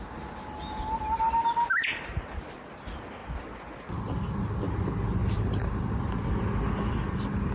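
Japanese bush warbler (uguisu) singing: one long, nearly steady whistled note, then a quick sharp upward flourish, the loudest moment about one and a half seconds in. A low steady rumble starts about halfway through.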